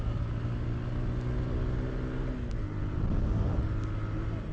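TVS Apache RTR 160's single-cylinder four-stroke engine running under way at a steady speed, heard over wind rumble on a helmet-mounted microphone. The engine note shifts about halfway through.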